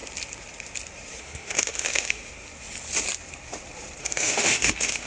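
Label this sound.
plastic packaging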